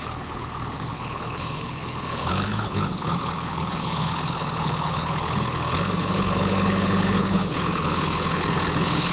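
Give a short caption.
JCB backhoe loader's diesel engine running and working under load, rising and easing in strength as the front bucket pushes and levels dirt.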